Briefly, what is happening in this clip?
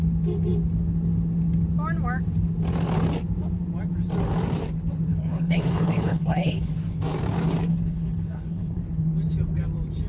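Toyota Camry driving at a steady speed, heard from inside the cabin: a constant low road-and-drivetrain drone with a steady hum, which the driver takes for a worn wheel bearing.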